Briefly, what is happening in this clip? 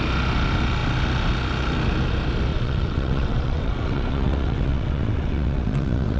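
Loud wind noise on the microphone over a motor scooter's engine, heard while riding along a road.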